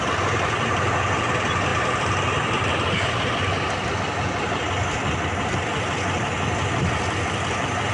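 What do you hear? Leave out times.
Diesel locomotive engine running steadily, a low rumble with a held hum.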